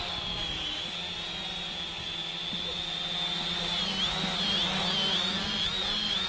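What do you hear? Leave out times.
Potensic quadcopter drone hovering close overhead.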